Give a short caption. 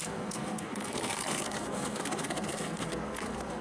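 Box cutter slitting the packing tape on a cardboard shipping box, in irregular scraping and tearing strokes, with the cardboard rustling and flaps being pulled.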